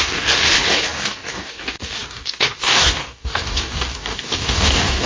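Newspaper rustling and crinkling as it is handled and wrapped around a bundle of dry twig cuttings, with the brittle twigs rattling against it. The loudest crinkle comes a little after the middle.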